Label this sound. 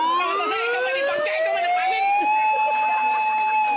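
siren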